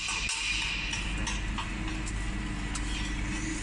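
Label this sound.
welding machine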